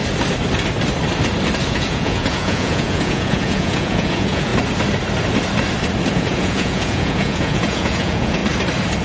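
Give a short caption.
Freight train cars (boxcars, covered hoppers and autoracks) rolling past, a loud, steady noise of wheels on rail.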